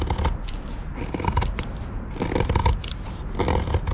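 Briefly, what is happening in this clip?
Mora Garberg knife shaving thin curls off a softwood stick to make a feather stick.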